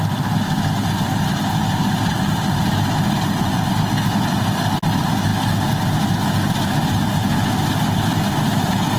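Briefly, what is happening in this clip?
Combine harvester running steadily while it cuts and threshes a soybean crop.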